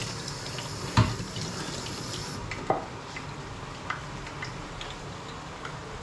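Hot oil sizzling in a frying pan, a hiss that stops suddenly about two and a half seconds in, with a few sharp knocks of cookware, the loudest about a second in.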